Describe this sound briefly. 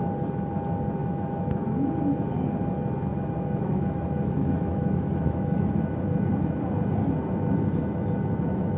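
Steady airplane cabin drone: an even rumble of engine and air noise with a few constant hum tones over it.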